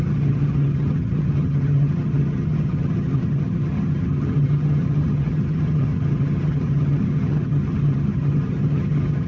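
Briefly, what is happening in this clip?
Cabin drone of an ATR 42-600 turboprop on final approach, heard from a window seat beside the propeller.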